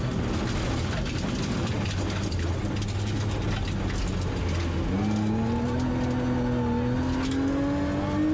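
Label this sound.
rally car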